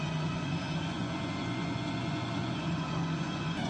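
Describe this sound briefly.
Electric mini wheel loader running: a steady electric-motor hum with a whine above it.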